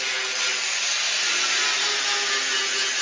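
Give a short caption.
Electric angle grinder grinding sheet steel, running continuously. Its whine sags as the disc is pressed into the metal and rises again when it is eased off, several times over.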